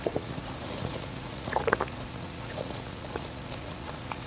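Small mouth sounds of a man tasting a mouthful of beer: a swallow and a few lip smacks and clicks, over a low steady hum.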